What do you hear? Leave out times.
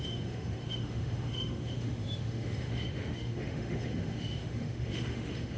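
Empty rail-carrying flatcars of a steel train rolling slowly past: a steady low rumble of wheels on rail.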